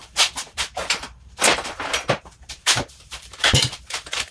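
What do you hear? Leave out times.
Scattered clicks and knocks of parts being handled during hand work on an engine.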